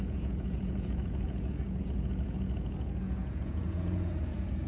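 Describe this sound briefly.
Car engine running steadily at low revs.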